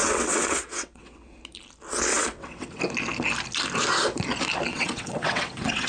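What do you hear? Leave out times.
Close-miked eating of instant ramen.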